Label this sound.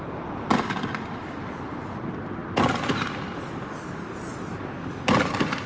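fireworks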